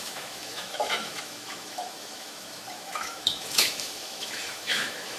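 Warm chicken broth added a little at a time to tamal masa: a few separate drips and small splashes.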